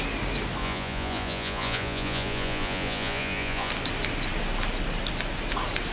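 Barber's scissors snipping short hair around the ear: a run of small, irregularly spaced cutting clicks.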